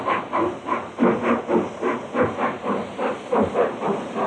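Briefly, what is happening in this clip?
Baldwin-built cog-railway steam locomotive of the Manitou and Pike's Peak Railway chuffing as it works, with steam hissing from the cylinders.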